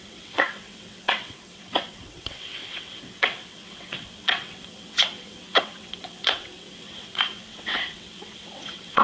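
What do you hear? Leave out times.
A baby making a repeated popping click with her mouth.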